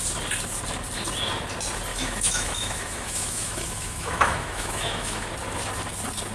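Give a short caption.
People eating from small bowls with chopsticks: scattered light clicks and taps of chopsticks on bowls.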